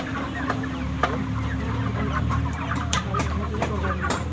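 Live chickens clucking repeatedly, with a few sharp clicks and a steady low hum underneath.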